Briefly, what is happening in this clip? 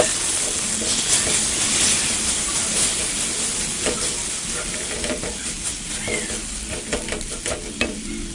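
Hot water poured into wheat flour roasted in ghee in a kadai, hissing and sizzling as it hits the hot ghee, starting suddenly and fading.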